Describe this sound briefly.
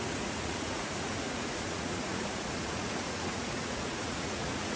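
Rocky mountain stream rushing steadily over boulders and small cascades into a pool, a constant splashing of water.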